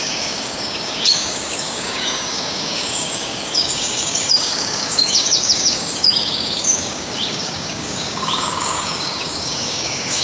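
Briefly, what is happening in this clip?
Small songbirds chirping and twittering continuously, with short quick trills, over steady outdoor background noise.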